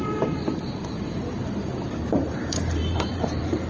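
Plastic spring clips on a Honda Activa scooter's secondary air filter housing snapping open as the top cover is released. A few sharp clicks, the loudest a little past halfway, with quieter plastic handling sounds around them.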